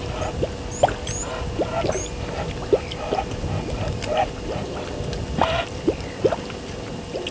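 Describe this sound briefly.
Outdoor waterhole ambience: a low wind-like rumble with many scattered sharp clicks and small water sounds, under a steady faint hum.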